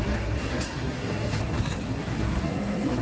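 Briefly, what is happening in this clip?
Small motorcycle engine running steadily with a low rumble, with a few light clicks of metal.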